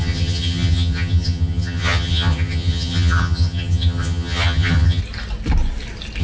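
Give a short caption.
Mostly quiet room with faint, scattered taps and soft thuds of sneakers stepping and pushing on an exercise mat during resistance-band glute exercises.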